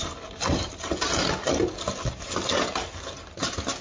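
A cardboard box being handled and opened: several short knocks, about a second apart, over rustling and scraping of cardboard.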